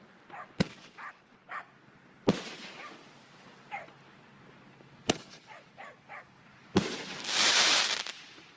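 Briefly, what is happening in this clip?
Big Honkin' Star 15-shot consumer fireworks cake firing.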